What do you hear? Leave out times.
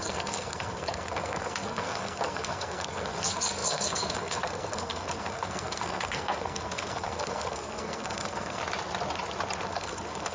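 Steady rain hiss mixed with a crackling wood fire.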